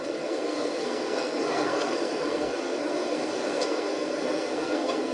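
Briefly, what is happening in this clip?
Steady rumble and rushing of a Hurtigruten coastal ship underway, heard through a television speaker.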